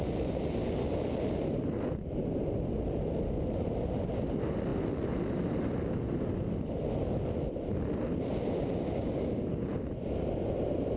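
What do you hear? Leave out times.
Steady, loud wind noise from the airstream rushing over the microphone of a head-mounted camera in flight under a paraglider, heaviest in the low end.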